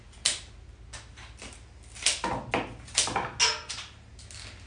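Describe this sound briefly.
Florist's scissors snipping through a bundle of green flower stems, a crisp snap with each cut.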